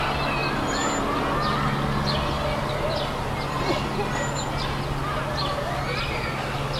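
Small birds chirping and twittering outdoors in many short, quick calls, heard faintly over a steady low hum and background noise.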